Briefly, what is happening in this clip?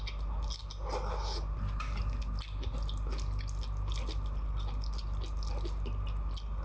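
Close-up eating by hand: wet, squishy chewing and lip-smacking of rice and beef in kare-kare's thick peanut sauce, with irregular small clicks of mouth and fingers working the sticky rice, over a steady low hum.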